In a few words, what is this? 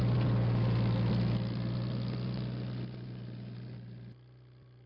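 tractor engine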